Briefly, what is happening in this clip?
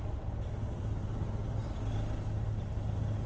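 Motorcycle engine and exhaust running steadily while the bike is ridden, a continuous deep pulsing beat.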